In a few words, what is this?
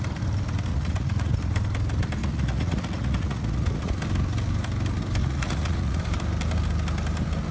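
motorcycle engine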